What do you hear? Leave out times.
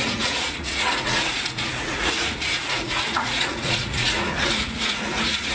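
Plastering tools scraping and smoothing wet cement render on masonry walls.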